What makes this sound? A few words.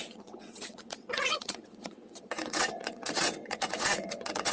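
impact driver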